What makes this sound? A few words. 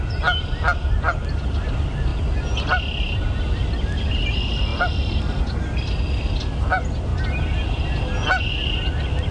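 goose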